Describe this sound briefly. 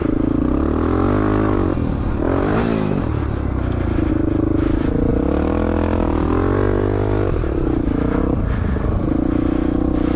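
Dirt bike engine running hard off-road, its revs rising and falling again and again with the throttle.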